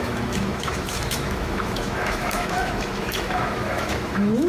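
Cooked shrimp being peeled by hand and eaten: scattered small crackles and clicks of shells breaking, with wet chewing. A short rising hum of a voice comes near the end.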